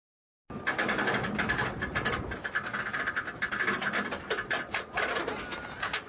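Kumba roller coaster train climbing its chain lift hill: the lift chain clattering and the anti-rollback ratchet clicking rapidly under the train. It starts abruptly about half a second in.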